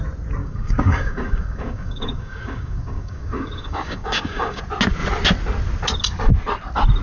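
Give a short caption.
Bernese Mountain Dog panting, a run of quick breaths.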